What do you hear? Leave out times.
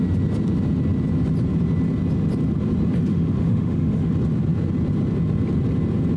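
Jet engines of a Boeing 767-300 heard from inside the cabin.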